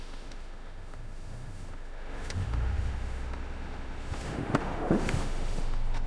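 Car engine running at low revs, heard from inside the cabin while the car is driven slowly in reverse. The engine note grows louder about two and a half seconds in, and there are a few sharp clicks and knocks around four and a half seconds in.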